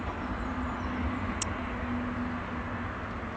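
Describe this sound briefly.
Airport ambience.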